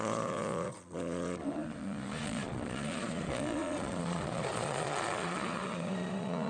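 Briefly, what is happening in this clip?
Rally cars' engines revving hard on dirt stages, the pitch climbing and dropping again and again through gear changes and passes. The sound jumps abruptly several times as it moves from one car to another.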